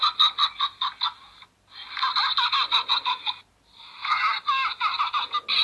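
High-pitched Teletubby laughter: quick giggling pulses, about six a second, in three runs with short pauses, running on without a break near the end, heard through a phone's small speaker.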